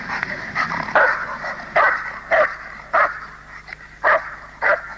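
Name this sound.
dog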